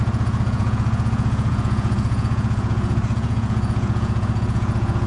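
Farm tractor engine running steadily with a fast, even pulsing beat, heard from the driver's seat close behind the upright exhaust stack.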